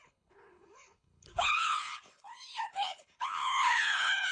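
A woman screaming at a very high pitch: a couple of short yelps, then loud screams, the last one long and sliding down in pitch near the end.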